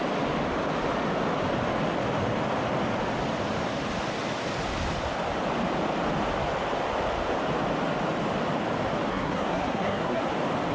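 Fast mountain river rushing over rocks through a canyon: a steady, even rush of whitewater.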